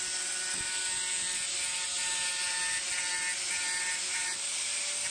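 Electric angle grinder with an abrasive disc running steadily against a small iron anvil, grinding off rust: a constant motor whine with a bright hiss on top.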